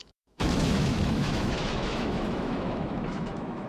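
A large explosion from a film soundtrack, set off at the end of a countdown. It hits suddenly about half a second in, after a brief silence, and its rumble slowly dies away.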